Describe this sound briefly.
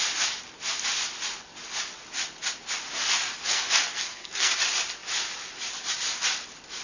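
Plastic shopping bags rustling and crinkling in irregular bursts as a cat paws, pushes and burrows through a pile of them, with a few quieter stretches between.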